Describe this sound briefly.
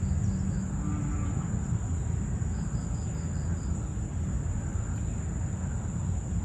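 Dusk insect chorus: a steady high-pitched drone.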